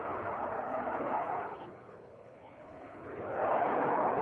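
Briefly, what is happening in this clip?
Twin General Electric F404 turbofans of a Swiss Air Force F/A-18C Hornet in a display flight, a loud jet noise that swells and fades as the jet manoeuvres.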